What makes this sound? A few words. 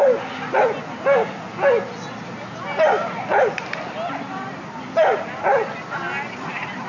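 dog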